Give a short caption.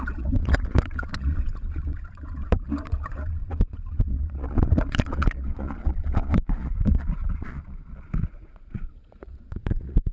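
Pool water sloshing and gurgling around a waterproof action camera's housing as it moves underwater and breaks the surface, a muffled rumble with many sharp knocks of water against the case.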